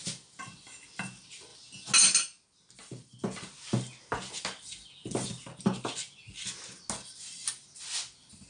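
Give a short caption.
Thin wooden rolling pin knocking and rolling on the table while rolling out sheets of dough: a string of irregular light knocks.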